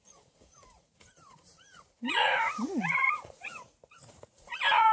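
Six-week-old beagle puppies whimpering and yelping. Faint short squeaks come first, then from about two seconds in louder yelps and whines, with the loudest, a held high whine, near the end.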